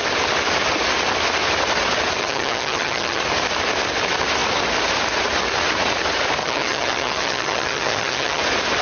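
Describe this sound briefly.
Heavy rain falling steadily on banana leaves and plants, a dense, even patter of drops.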